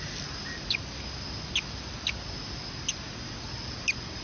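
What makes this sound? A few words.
clicks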